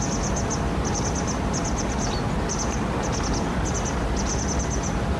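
An insect, most likely a cricket, chirping in short high-pitched pulsed trills that repeat about once or twice a second, over a steady low outdoor background rumble.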